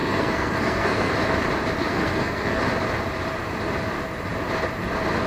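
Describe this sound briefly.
Suzuki GZ150's single-cylinder four-stroke engine running steadily at road speed, mixed with constant wind and road noise.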